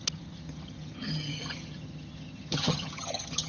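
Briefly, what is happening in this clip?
Hands groping through mud and shallow muddy water.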